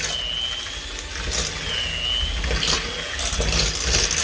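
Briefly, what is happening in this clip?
Handheld electric mixer running in a pot of mashed potatoes, its motor going steadily as the beaters whip them, with intermittent sharper scraping noises.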